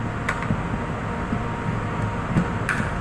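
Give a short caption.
Sharp plastic clicks and knocks from a DIN-rail signal isolator's housing being squeezed and pried at with a small screwdriver, its case latches not letting it open fully.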